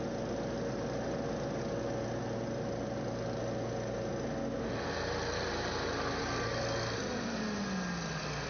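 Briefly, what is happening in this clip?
Backpack leaf blower engine running steadily.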